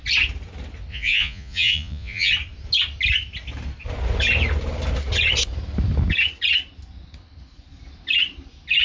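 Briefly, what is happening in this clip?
A flock of budgerigars chirping and chattering in many short calls, with a few bouts of wing flapping.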